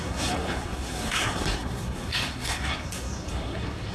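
A wet dog rubbing and rolling himself dry in a padded fabric dog bed: a few short scuffs and rustles, four of them close together in the middle.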